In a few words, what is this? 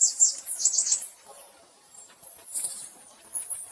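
bird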